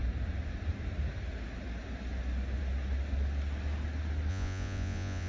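Steady low rumble and hiss of outdoor background noise by open water, with one short, sharp ringing click about five seconds in.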